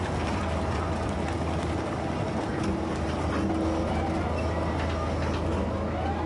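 Fishing boat's engine and deck machinery running with a steady low drone, overlaid by irregular splashing and slapping from tuna thrashing in a hauled purse-seine net.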